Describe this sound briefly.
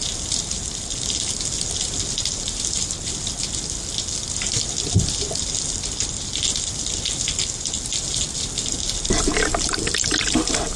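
Underwater sound picked up by a pole-mounted underwater camera: a steady high hiss sprinkled with many small clicks and crackles.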